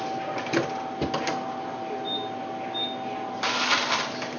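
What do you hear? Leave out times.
Commercial kitchen work: scattered knocks and clatter over a steady equipment hum.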